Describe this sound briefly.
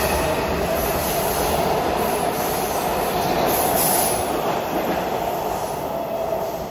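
Washington Metro subway train pulling out of an underground station.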